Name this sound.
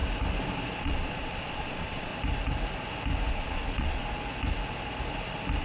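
clicks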